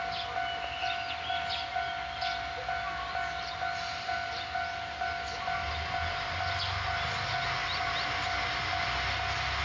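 Low diesel engine rumble of a KTR001 Tango Explorer diesel railcar approaching, growing louder from about halfway through. A steady high tone runs underneath, with short chirps above it.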